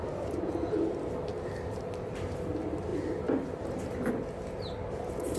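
Domestic pigeons cooing in low rolling calls while pecking grain off a concrete floor, with a few sharp beak taps, the loudest about three seconds in.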